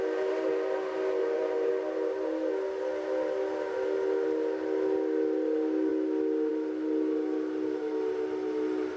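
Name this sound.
steam whistle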